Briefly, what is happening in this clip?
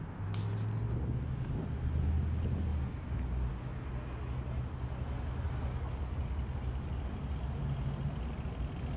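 Background voices and street noise.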